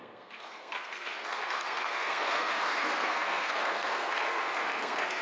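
The orchestra's final chord dies away, then a crowd applauds, the clapping swelling about half a second in and holding steady.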